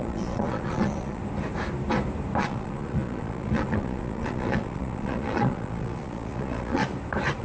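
Kitchen knife slicing cucumber tree fruit (bilimbi) on a cutting board: irregular sharp taps of the blade hitting the board, about one or two a second.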